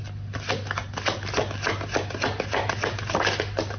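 A deck of tarot cards being shuffled by hand: a run of quick, papery snaps about three a second, starting about half a second in.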